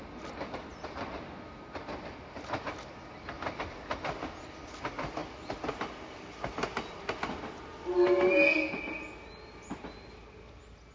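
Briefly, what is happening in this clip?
Kumoya 443 electric inspection car passing along the line.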